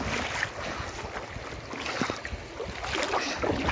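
Wind rumbling on the microphone over the rush of a flooded river's moving water, with scattered small splashes.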